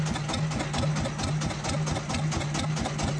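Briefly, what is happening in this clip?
Fishing boat's engine running steadily, a low hum with a fast, even beat of pulses.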